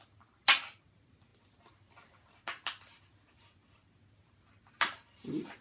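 Scissors snipping the plastic ties that hold a toy to its card packaging: one loud sharp snip under a second in, two quick ones near the middle and another near the end, with quiet in between.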